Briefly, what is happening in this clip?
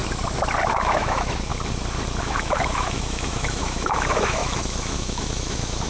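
Kayak paddle strokes in calm lake water.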